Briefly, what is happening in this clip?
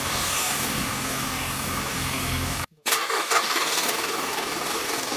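An engine idling with a steady low hum.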